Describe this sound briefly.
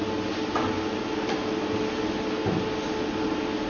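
Steady low hum of room tone, with a few faint soft knocks scattered through it.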